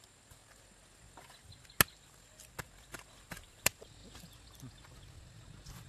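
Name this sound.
hoe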